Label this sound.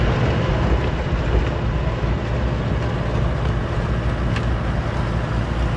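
tractor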